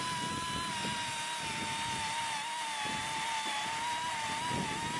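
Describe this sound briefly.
Makita XCU03PT1 36-volt cordless chainsaw's electric motor running at full speed with a steady high whine while its chain cuts down through a small tree stump.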